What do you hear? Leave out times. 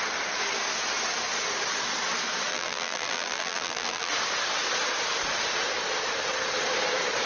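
Model trains running on the layout's track: a loud, steady noise of the wheels rolling and the motors running, with no distinct clicks or pauses.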